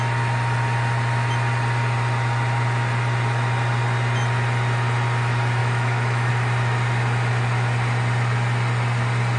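Handheld hair dryer running steadily: an even rush of air over a low motor hum, with a faint steady whine.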